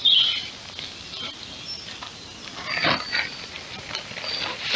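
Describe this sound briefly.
Small birds chirping a few times, with the rustle and knocks of gear being pulled out of a backpack and set down: stuff sacks and packets.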